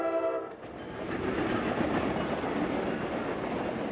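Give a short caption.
Diesel locomotive air horn sounding a chord in three blasts, long, short, long, as it nears a grade crossing.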